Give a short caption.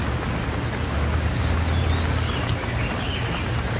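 Steady rain falling.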